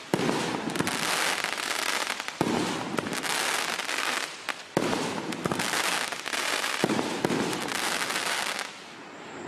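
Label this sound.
fireworks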